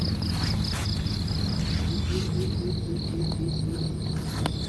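Insects chirping in a high-pitched pulse, about five pulses a second, over a steady low hum, with a few faint clicks.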